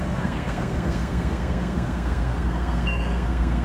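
Steady low hum of shop ambience with faint voices in the background, and a short high beep about three seconds in.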